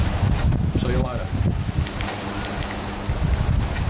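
Wind buffeting the microphone in irregular low gusts, with a short voice sound about a second in.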